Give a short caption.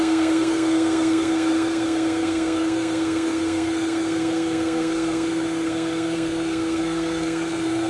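Vitamix high-speed blender blending kale, frozen fruit and liquid. The motor's pitch climbs in steps as the speed is turned up.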